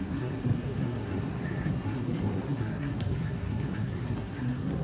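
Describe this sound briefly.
Steady rain during a thunderstorm, with many single drops ticking close by over a continuous low rumble of thunder.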